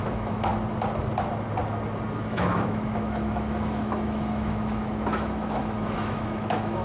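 Bakery machinery running with a steady hum, while a handful of sharp knocks and clanks come at irregular times; the loudest is about two and a half seconds in.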